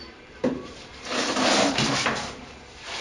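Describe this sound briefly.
Handling noises of hands working at ceramic wall tiles and a chrome towel rail.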